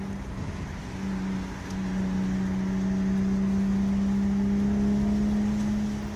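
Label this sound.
car engine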